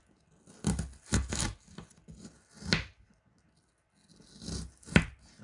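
A knife slicing through a raw peeled onion on a plastic cutting board. Each cut is a crisp, wet crunch ending in a knock of the blade on the board, in uneven strokes with a quiet pause in the middle.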